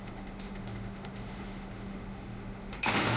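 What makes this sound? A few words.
blender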